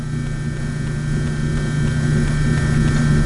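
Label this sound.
hum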